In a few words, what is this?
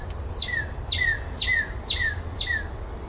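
songbird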